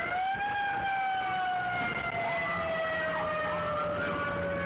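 Fire engine siren, loud, rising briefly near the start and then falling slowly and steadily in pitch. A second, fainter wavering siren tone and a low engine hum sound underneath.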